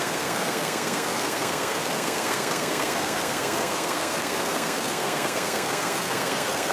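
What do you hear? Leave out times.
Heavy rain falling in a steady, even hiss.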